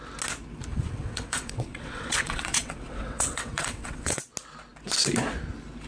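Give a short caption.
Irregular sharp clicks and knocks of a hard plastic toy lion being handled as its leg and paw joints are moved, about a dozen in all.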